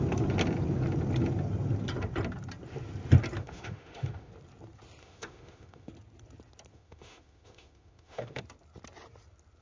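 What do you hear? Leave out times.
Miniature 7½-inch-gauge locomotive running along the track, its drive giving a steady mechanical clatter with scattered clicks and knocks as the plow pushes heavy, wet snow.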